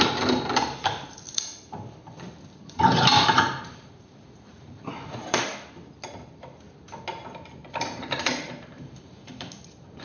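Steel tools clinking, scraping and rattling against a bench vise and angle grinder as the seized disc nut is worked on by hand, with a sharp metallic clink about five and a half seconds in. There is no motor running.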